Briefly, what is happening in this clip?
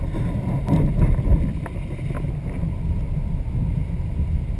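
Wind buffeting the microphone of a camera mounted on a kite in flight.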